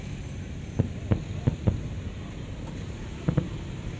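Fireworks shells bursting some way off: a string of sharp bangs, four in the first two seconds and three more near the end, over a steady low rumble.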